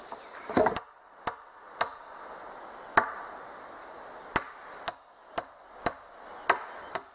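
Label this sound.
wood striking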